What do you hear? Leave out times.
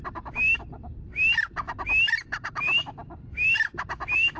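Grey francolin calling.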